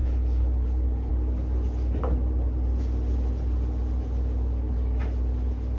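A steady low hum fills a small tiled bathroom, with a few faint soft rubbing strokes of a towel drying wet hair.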